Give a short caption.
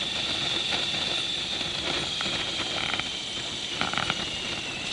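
Motorcycle engine running at riding speed, with wind and road noise, heard from a dashcam mounted on the bike.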